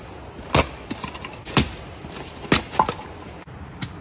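Hatchet splitting firewood into kindling: three sharp chops about a second apart.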